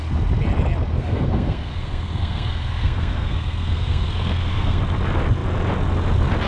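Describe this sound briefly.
Steady low rumble of vehicles running.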